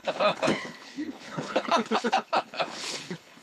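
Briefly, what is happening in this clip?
Two men laughing, with scattered knocks and clicks of handling.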